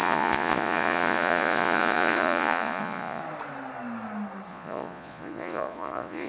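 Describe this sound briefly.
DeWalt jobsite table saw switched on, running at full speed while a small wooden block is cut off.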